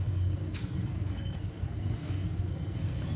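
Hydraulic elevator car travelling down, heard from inside the cab as a steady low hum, with one faint tick about half a second in.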